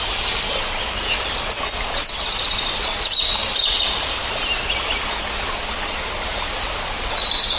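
Birds chirping in short, high, falling phrases over a quiet, steady outdoor hiss, with a faint high tick repeating a little more than once a second.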